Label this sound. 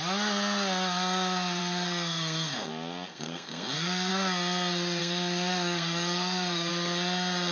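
chainsaw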